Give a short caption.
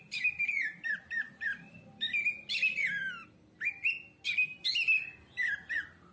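Orange-headed thrush singing.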